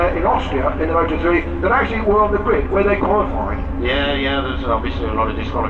british motor cycle grand prix 2019 ... moto two qualifying one ... and commentary ... copse corner ... lavalier mics clipped to sandwich box ...